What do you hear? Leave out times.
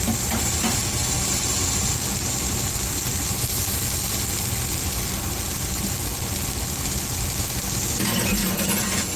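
Green beans and onions sizzling as they fry in a pan, with a utensil scraping and knocking against the pan now and then.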